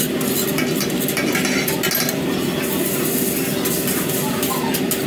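Metal spatulas clinking and scraping on a teppanyaki griddle as noodles and vegetables fry with a sizzle, over a steady hum.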